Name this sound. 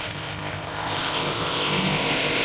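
powerboat engine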